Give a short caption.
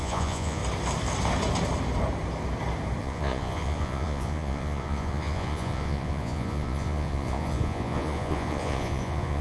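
Heavy diesel machinery, a tracked excavator and a dump truck, running with a steady low engine rumble.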